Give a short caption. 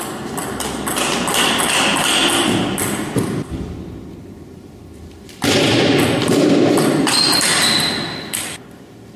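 Table tennis rallies: the celluloid-type ball clicks back and forth off bats and table in runs of sharp pings. Several times a louder burst of noise breaks in and fades as a point ends.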